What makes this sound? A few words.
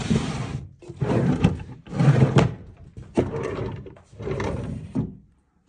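drawer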